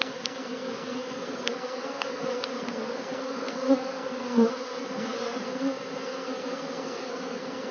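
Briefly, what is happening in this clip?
Mass of honey bees buzzing in a steady hum as the colony walks into a new hive, with several brief louder swells.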